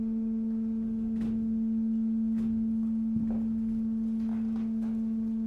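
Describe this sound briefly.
Hydraulic waste compactor running, its pump giving a steady, even hum under load, with scattered small cracks and clicks from the waste being pushed.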